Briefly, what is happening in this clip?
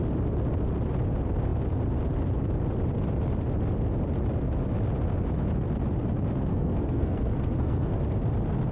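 Biplane in flight: loud, steady airflow rushing over the microphone, mixed with the drone of the engine and propeller.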